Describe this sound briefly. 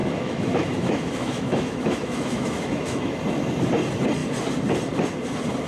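Thameslink Class 700 electric multiple unit moving past at close range: loud steady running noise with a low hum, and frequent clicks and knocks from the wheels crossing rail joints.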